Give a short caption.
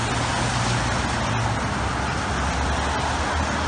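Steady city street traffic noise: an even hiss of passing vehicles over a continuous low engine rumble.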